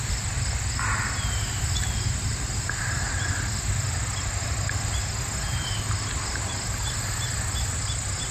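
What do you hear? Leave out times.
Late-summer evening chorus of crickets and other insects.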